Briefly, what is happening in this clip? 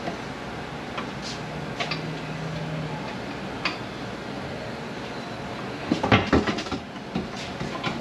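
Steel transmission parts clinking and knocking against each other and the case as the internals of a Ford MT82 six-speed manual transmission are worked loose by hand. Scattered light clicks.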